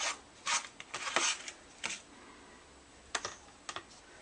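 Plastic spoon scraping peanut-butter paste off a paper plate and tapping into a plastic container: a string of short clicks and scrapes, most in the first second and a half, then a few more spaced out.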